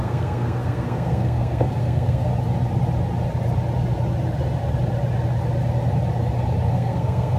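Steady low mechanical hum, even and unbroken, with no distinct events over it.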